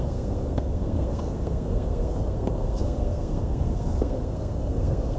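Steady low rumble of wind buffeting the microphone, with a few faint, irregular knocks of a tennis ball bouncing on the hard court.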